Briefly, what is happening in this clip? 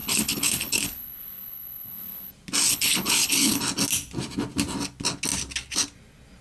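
Quick scratchy strokes of an ink pen on paper as fur and hatching are drawn in Indian ink. They come in about five short flurries of rapid strokes with brief pauses between.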